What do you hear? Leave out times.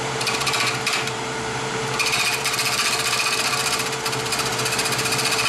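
Wood lathe running with a steady hum while a 3/8-inch spindle gouge cuts the spinning top of a semi-green hackberry piece.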